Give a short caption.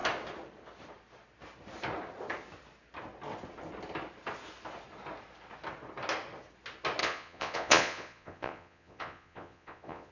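Stiff paper rustling and crinkling in irregular bursts as a sheet of self-adhesive wallpaper and its backing are handled and pressed up against a ceiling.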